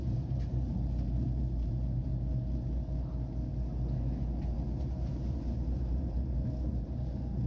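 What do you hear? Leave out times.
Tram running along its track at a steady speed: a continuous low rumble of wheels and running gear on the rails, with a few faint steady whining tones above it.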